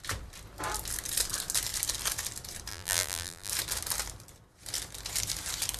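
Foil wrapper of a baseball card pack being torn open and crinkled by hand.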